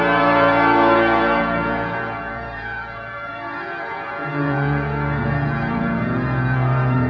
Pl. Saint-Sernin, Toulouse, France - organ